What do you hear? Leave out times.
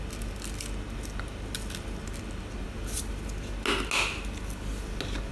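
Chili powder shaken from a shaker bottle onto raw chicken wings in a plastic tub: faint light ticks.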